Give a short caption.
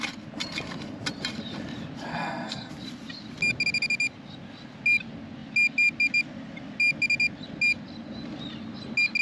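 Metal detector sounding a high steady tone in repeated short on-off bursts over a buried target.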